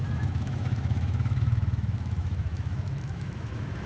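A motor scooter's engine idling steadily.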